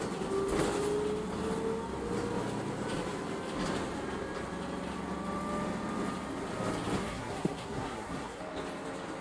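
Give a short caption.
Transit bus with a Voith automatic transmission under way, heard from inside the cabin: a low engine drone with a transmission whine rising slowly in pitch as the bus gathers speed, and a few knocks from the body.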